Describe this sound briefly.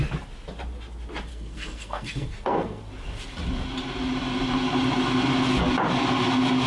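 Electric kettle heating up.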